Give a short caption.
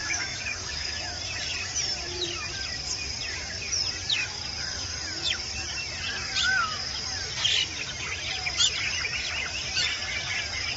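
Many birds chirping in short, quick calls over a steady high-pitched insect drone.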